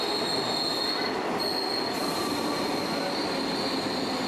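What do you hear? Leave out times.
Calcutta Metro train running through an underground station.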